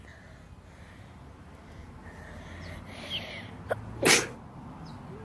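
A person sneezing once, loudly and close to the microphone, about four seconds in. It is preceded by faint high chirps and a short sharp click.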